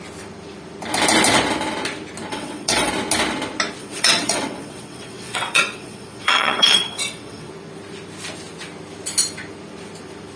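Scattered knocks and clatter of things being handled in a kitchen, the loudest pair about six and a half seconds in, over a steady low hum.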